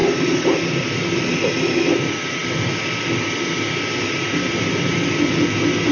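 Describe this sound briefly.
Flsun T1 Pro delta 3D printer running at full printing speed: its cooling fans give a loud, steady hiss with a constant high whine, under a shifting whir from the stepper motors as the print head darts about.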